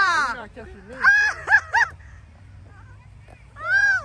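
High-pitched wordless cries and exclamations from players reacting to a tossed ball: a long falling cry at the start, three short rising-and-falling cries a second or so in, and another near the end.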